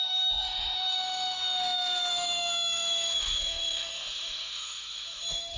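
Electric ducted-fan motor of an RC jet model in flight: a steady high whine that drops in pitch about one and a half to two and a half seconds in as the model passes, then fades a little. A low buffeting rumble comes in near the end.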